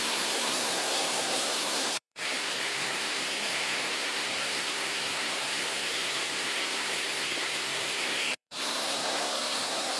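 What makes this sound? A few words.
waterfall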